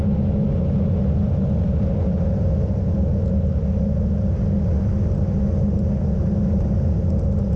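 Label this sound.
jet ski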